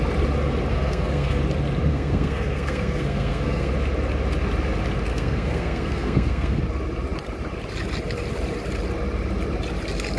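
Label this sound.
boat engine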